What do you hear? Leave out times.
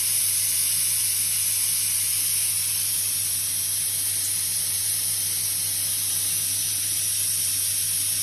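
Pressure cooker whistling: a long, steady, high hiss of steam venting through the weight on the lid as the cooker reaches pressure.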